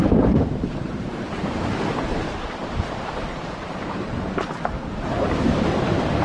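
Surf breaking and washing back over a cobble beach, loudest in the first half-second and swelling again near the end, with wind buffeting the microphone. A couple of sharp clicks come about four and a half seconds in.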